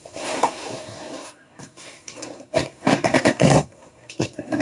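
Rustling and scraping as objects are handled on a desk. The sound comes as short scrapes and clicks, with a denser run of them about three seconds in.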